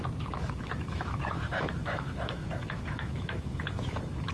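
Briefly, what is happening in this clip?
Chow Chow puppy eating from a metal bowl.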